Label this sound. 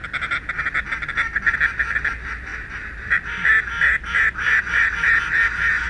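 ducks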